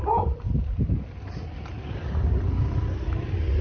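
A dog barking twice in quick succession at the start, followed by a low steady rumble.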